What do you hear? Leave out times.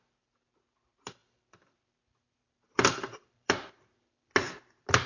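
Plastic wire egg slicer being closed and handled on a hard-boiled egg: a few faint clicks.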